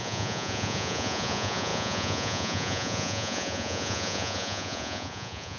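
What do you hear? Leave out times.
Several demolition-derby minivan engines revving hard at once, their overlapping pitches rising and falling as the vans push and ram each other.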